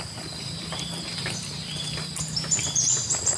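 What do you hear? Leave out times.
Eating by hand: chewing and fingers working rice and greens.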